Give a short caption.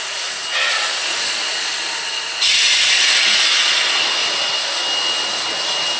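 Steam hissing from the 1925 narrow-gauge steam locomotive NM25.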